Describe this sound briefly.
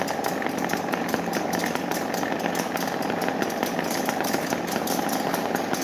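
Several small electric desk fans running together: a steady motor hum and whir of plastic blades.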